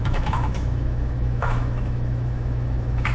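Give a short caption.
Typing on a computer keyboard: a run of irregular key clicks.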